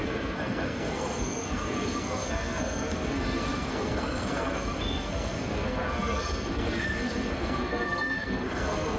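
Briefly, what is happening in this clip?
Passenger train rolling slowly over curved station track, its wheels squealing in short high notes at several pitches over a steady low rumble of running noise.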